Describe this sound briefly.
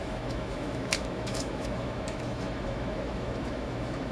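Basketball trading cards and packs being handled: faint, scattered light clicks and taps.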